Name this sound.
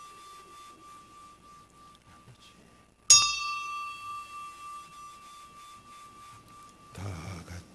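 bell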